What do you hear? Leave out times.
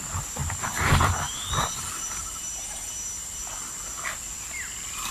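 Tropical forest ambience: a steady high-pitched insect drone with a few short rising and falling bird calls.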